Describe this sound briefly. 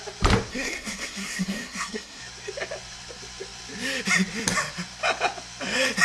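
A man laughing and giggling excitedly in short bursts.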